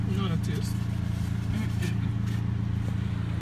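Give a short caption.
Car driving at a steady pace, heard from inside the cabin as an even low drone, with faint voices and light clicks over it.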